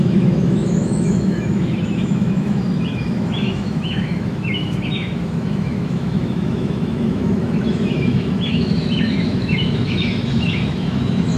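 Small birds chirping in two runs of short quick notes, with a few thin high calls, over a steady low rumble of outdoor background noise.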